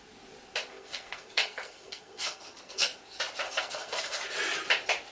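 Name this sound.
beehive frame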